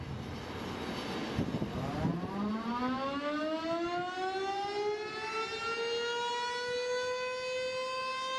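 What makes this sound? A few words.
warning siren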